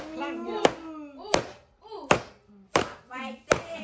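A run of sharp knocks, about one every three-quarters of a second, with people talking between them.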